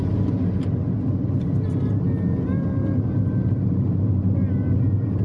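Steady low engine and road rumble heard from inside a moving car in heavy traffic close behind a bus, with a few faint brief high tones around the middle.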